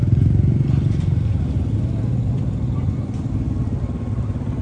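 An engine running with a low, steady throb, growing quieter over the first couple of seconds and then holding level.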